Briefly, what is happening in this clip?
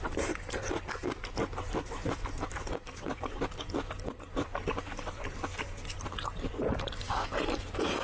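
Close-miked wet chewing and smacking of soft, fatty braised pork mesentery (cockscomb fat), a dense run of sticky mouth clicks.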